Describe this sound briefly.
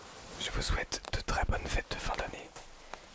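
Soft whispering close to the microphones, mixed with crackly rustling of cloth being handled right against the mic.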